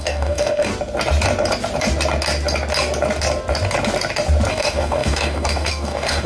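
Long bar spoon stirring ice cubes in a highball glass: a steady run of quick clinks and rattles of ice and metal against the glass.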